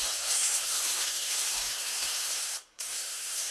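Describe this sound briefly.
Pressure-washer wand spraying water onto a foam-covered car: a steady hiss, broken by four brief gaps.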